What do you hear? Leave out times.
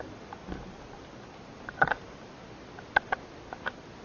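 Underwater ambience picked up through an action camera's housing: sparse short clicks and ticks.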